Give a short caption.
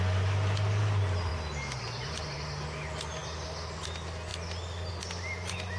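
Birds chirping in short falling calls.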